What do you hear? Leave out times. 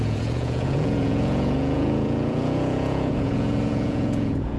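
1968 Dodge Charger's 383 big-block V8 accelerating.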